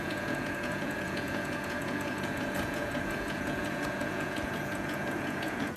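Inkjet printer running, a steady mechanical whir with a constant high whine. A sharp click near the end.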